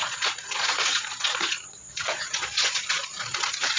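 A plastic courier mailer bag crinkling and crackling irregularly as fingers pick and tug at it to get it open, with a short lull about halfway through.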